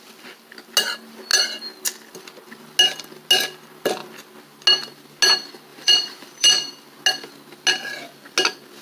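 Metal spoon scooping in a white ceramic bowl, clinking against it about a dozen times, roughly twice a second, each clink sharp with a short ring.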